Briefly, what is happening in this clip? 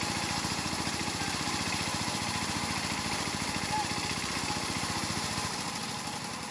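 Power tiller's single-cylinder diesel engine running steadily under load, pulling a brick-loaded trailer that is stuck in soft dirt.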